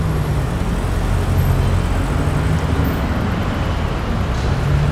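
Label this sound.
car engine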